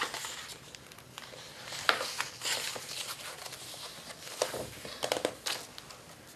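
Pages of a large book being turned by hand: paper rustling, with a few sharper crackles as the pages are flipped over.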